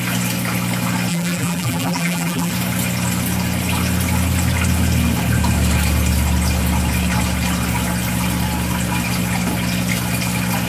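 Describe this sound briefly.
Saltwater aquarium's pump and water circulation running with a steady low hum and a trickling wash of water.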